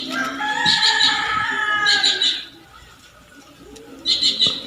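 A rooster crowing once, a drawn-out call of about two seconds. A bird's quick, high chirping trills repeat around it, once more near the end.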